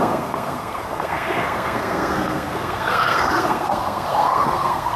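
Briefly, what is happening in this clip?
Electric radio-controlled cars running on a dirt track, their motors and tyres on the dirt swelling and fading several times as they pass near.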